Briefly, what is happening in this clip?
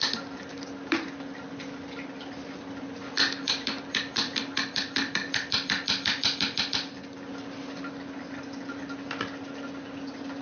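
Small plastic craft items and glitter bottles handled on a tabletop: a few light clicks.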